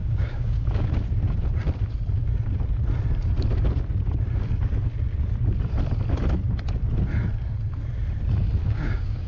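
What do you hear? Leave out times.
Wind buffeting the camera microphone while a Giant Trance 3 mountain bike rides a dirt singletrack, with many short clicks and rattles from tyres and bike over the leaf-covered ground.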